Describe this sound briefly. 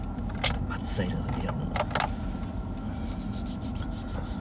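Steady low rumble of a car's cabin, with several short sharp clicks scattered through it.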